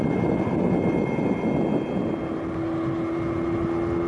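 Jet airliner engines. A rough, rumbling roar from an airliner climbing away is followed, about two seconds in, by the steady whine of a J-AIR Embraer ERJ-190's GE CF34 turbofans running on the runway before the takeoff roll.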